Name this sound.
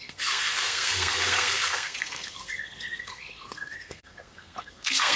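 pouring water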